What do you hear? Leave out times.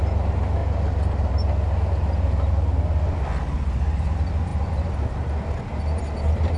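Heavy diesel engine of earthmoving machinery running steadily with a low rumble, with a few faint knocks.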